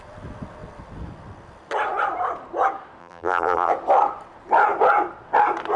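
A dog barking loudly and repeatedly in quick runs of barks, starting about one and a half seconds in, after wind rumbling on the microphone.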